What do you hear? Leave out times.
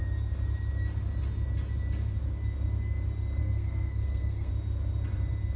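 Jeep Grand Cherokee Trackhawk's supercharged 6.2-litre V8 held at high revs, with a heavy low rumble.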